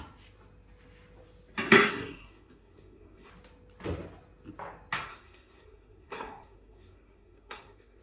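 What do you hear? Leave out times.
Kitchen utensils and vessels being handled on a countertop: about eight separate knocks and clanks, spread out.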